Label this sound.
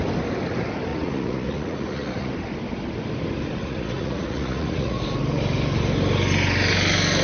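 train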